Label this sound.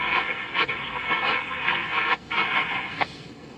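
train horn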